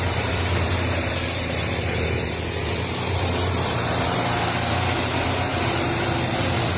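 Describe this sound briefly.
Belarus tractor diesel engines running steadily under heavy load, hauling a loaded sugarcane trolley.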